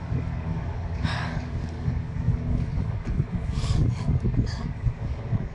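A steady low engine hum in the distance, with wind buffeting the microphone in gusts.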